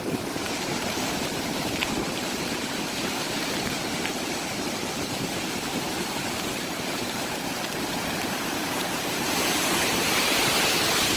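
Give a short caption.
Heavy storm surf breaking and strong storm wind, with gusts buffeting the microphone.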